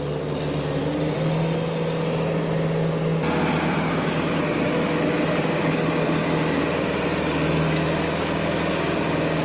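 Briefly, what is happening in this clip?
Crawler bulldozer engine running steadily under load.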